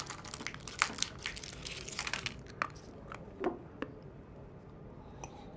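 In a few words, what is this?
clicks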